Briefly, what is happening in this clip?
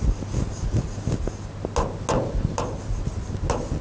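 Chalk writing on a chalkboard: faint scratching strokes.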